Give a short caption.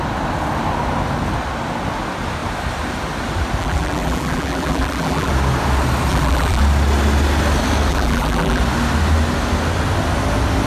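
Steady road traffic, cars and trucks passing on a busy road.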